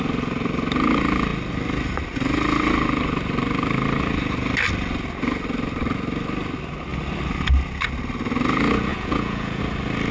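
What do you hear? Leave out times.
KTM dirt bike engine running through a ride on a rough forest trail, the revs rising and falling with the throttle, with a couple of sharp clicks from the bike striking rocks.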